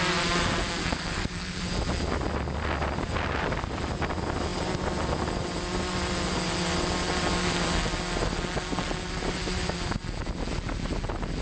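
Brushless motors and propellers of a 450-size quadcopter, heard from its onboard camera: a steady loud whine and rush whose pitch shifts with throttle as it manoeuvres.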